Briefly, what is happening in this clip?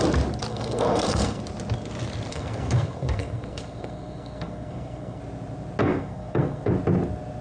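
Rummaging through kitchen cupboards: scattered knocks, rustling and clatter of containers being moved about.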